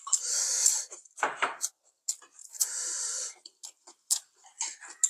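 Eating at a laden table: chopsticks clicking against dishes a few times, and crunchy chewing of fresh lettuce wraps.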